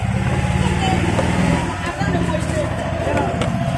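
Steady low motor rumble with voices in the background, and faint rustling and clicks from a newspaper cone being handled.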